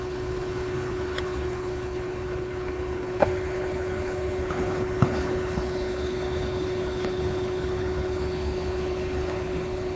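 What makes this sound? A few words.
electrical hum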